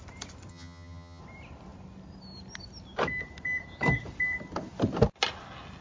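A car being got into: a series of handling knocks and thumps, four short beeps from the car's chime about halfway through, and a door shutting with a thump near the end.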